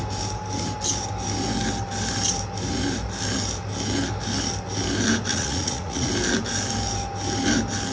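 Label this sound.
knife sharpening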